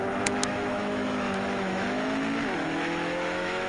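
Modified Volkswagen Beetle drag car accelerating hard from the line, its engine pitch climbing, dropping at a gear change about two and a half seconds in, then climbing again. Two sharp clicks about half a second in.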